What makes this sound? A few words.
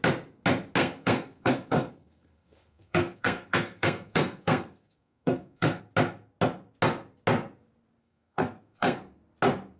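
hammer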